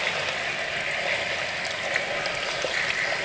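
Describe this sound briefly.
Water cascading down a small tiered waterfall over rock ledges: a steady splashing rush without a deep rumble.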